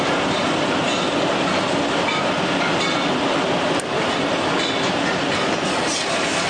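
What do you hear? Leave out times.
FK-610BL semi-automatic finger joint machine running, a loud steady mechanical noise broken by a few sharp knocks.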